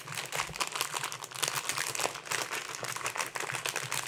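A clear plastic bag of wrapped candy crinkling as it is handled and pushed down into a paper treat mug, with an uneven, crackly rustle throughout.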